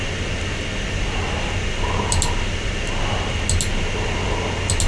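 Computer mouse button clicks in quick pairs, three times, a little over a second apart, over a faint steady hum.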